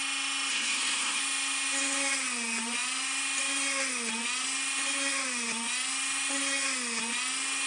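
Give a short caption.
Minicraft hand-held mini drill with a 1 mm tungsten carbide bit running at a steady high whine.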